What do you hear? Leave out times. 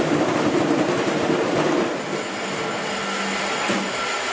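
Concrete block-making machine running.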